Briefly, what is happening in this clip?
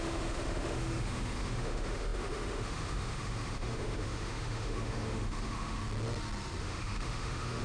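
Porsche 935 racing car's flat-six engine heard from inside the cockpit at racing speed, its pitch climbing and dropping as it changes gear several times, over a steady hiss.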